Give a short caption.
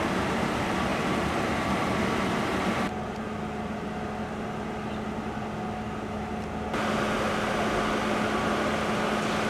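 Steady vehicle engine and traffic hum, with no siren sounding.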